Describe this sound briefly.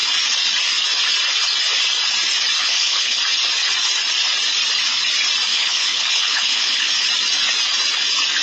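Steady splashing of water churned up in a small garden pond, heard through a Nest security camera's microphone.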